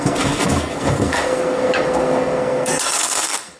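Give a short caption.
MIG welder laying short tack welds on mild-steel square tubing.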